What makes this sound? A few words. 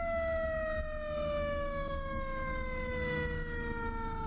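fire truck siren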